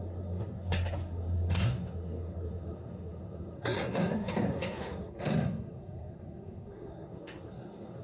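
Kitchen clean-up clatter: a few sharp knocks and clinks of dishes and utensils being handled, in a quick cluster about four to five seconds in, over a faint steady hum.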